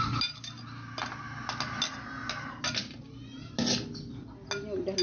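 Metal ladle scraping and tapping spice paste off a ceramic plate into a metal wok: a string of sharp clinks and scrapes, metal against china and metal.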